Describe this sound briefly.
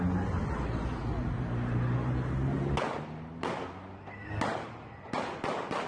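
Street traffic and voices.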